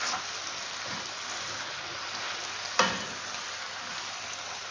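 Chopped spinach sizzling gently in a granite-coated pan over low heat as a wooden spoon turns it, with a sharp knock of the spoon against the pan about three seconds in.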